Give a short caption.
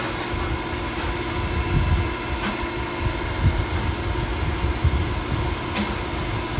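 Exhaust pipe bender running with a steady mechanical hum as exhaust tubing is bent, broken by a few sharp metal clanks at irregular intervals.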